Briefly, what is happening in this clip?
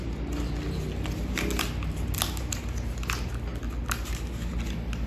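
Irregular plastic clicks and knocks as the case of a small battery-powered wireless sprinkler-valve controller is handled and opened for its batteries to be fitted, with a steady low hum underneath.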